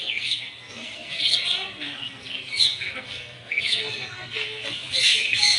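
Many birds chirping and twittering together, a steady stream of quick high calls and short falling notes that grows busier near the end.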